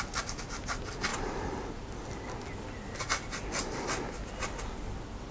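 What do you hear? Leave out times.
Small paintbrush scratching and dabbing paint onto a polystyrene sheet in many short, irregular strokes, faint.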